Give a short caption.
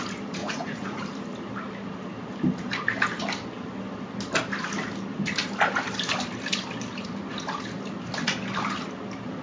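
Bathwater splashing and sloshing in irregular bursts as hands wash a Labrador puppy standing in a filled bathtub.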